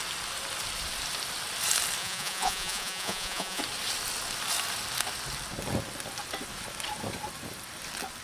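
Vinegar-based escabeche sauce sizzling in a hot pan, with a spoon stirring and knocking against the pan now and then.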